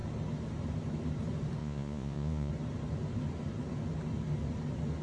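Steady low hum with a faint hiss of background room noise and no distinct events. Any razor-blade cuts through the balsa are too quiet to stand out.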